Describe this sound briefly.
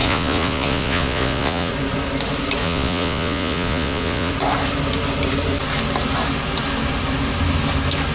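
Mie goreng noodles sizzling in a pan while a spatula clacks and scrapes against it.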